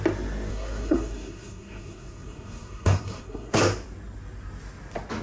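A few scattered knocks and clunks of plastic rice cookers being handled and set down. The two loudest come about two and a half and three and a half seconds in.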